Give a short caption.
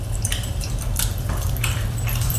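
Close-up eating by hand: small wet squelches and rustles of fingers working sauce into biryani rice and chicken, with chewing, and the light jangle and clink of metal rings and bracelets on the moving hand. A low steady hum runs underneath.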